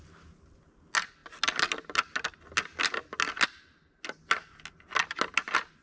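Dry scrub, twigs and leaf litter crunching and crackling underfoot as someone pushes through bush, in a dense burst of about two and a half seconds, a short pause, then two shorter bursts and one last crackle near the end.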